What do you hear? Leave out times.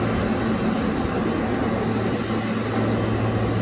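Boeing 777-300's twin jet engines running steadily at taxi power as the airliner rolls in toward its stand: a loud, even jet noise with a low hum beneath it.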